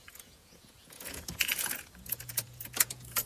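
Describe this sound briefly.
Car keys and key ring jangling and clicking in the ignition as the key is turned, in two short bursts.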